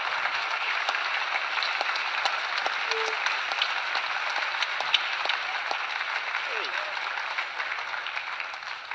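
Audience applauding: a dense, steady patter of many hands clapping, easing off slightly near the end.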